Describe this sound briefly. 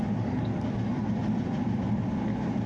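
Blackpool tram 715 running along the street, heard from inside the car: a steady, even rumble of motors and wheels on the rails.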